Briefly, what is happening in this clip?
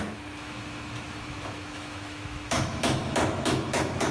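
Ceramic wall tile being knocked to bed it into combed tile adhesive: one sharp knock.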